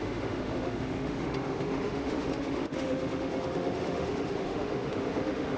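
Motorhome engine and road noise heard from inside the moving vehicle: a loud, steady drone with a brief break about halfway.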